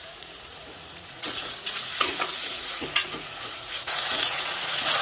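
Tomatoes and onions frying in oil in a kadai, sizzling, with a spoon scraping and stirring through them. The sizzle comes up suddenly about a second in and grows louder again near the end.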